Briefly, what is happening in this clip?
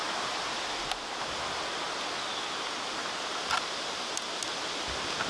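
Steady rushing wind noise on the microphone, with scattered sharp clicks and taps from a trail camera being handled as an SD card is pushed into its slot and its dial and buttons are worked.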